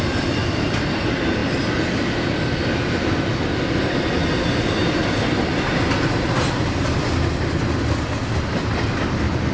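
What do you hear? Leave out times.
Freight train cars rolling past on the track, a loud, steady noise of steel wheels on rail.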